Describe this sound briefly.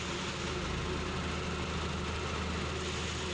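A truck's engine and road noise heard from inside the cab while driving.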